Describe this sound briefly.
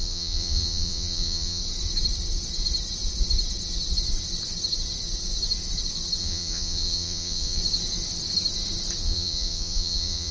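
Crickets chirping in a steady night chorus of fast, high pulses.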